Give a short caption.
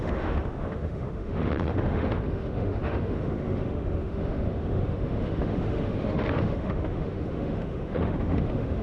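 Wind buffeting the microphone of a camera on a moving road bicycle: a steady low rumble with a few sharper gusts.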